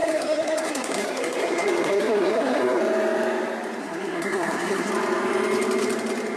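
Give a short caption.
Large-scale model train hopper cars rolling by on brass track, their wheels clicking over the rail joints in a steady rhythmic clatter.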